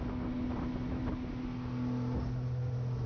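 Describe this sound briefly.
Motorboat engine running steadily at cruising speed, a constant drone with the rush of water and wind over the hull as the boat speeds along.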